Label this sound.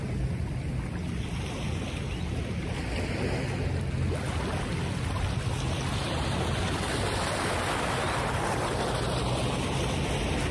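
surf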